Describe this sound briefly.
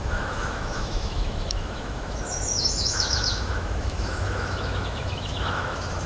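Small birds singing in open woodland.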